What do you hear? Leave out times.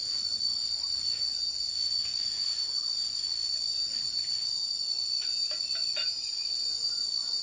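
Steady high-pitched chorus of insects, with scattered sharp taps and knocks of bricks being set and tapped into cement mortar.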